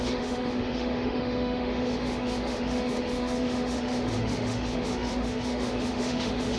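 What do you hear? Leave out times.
Steady machine hum with a constant low tone and a noisy background; it does not change.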